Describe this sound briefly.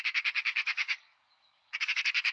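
Magpies chattering.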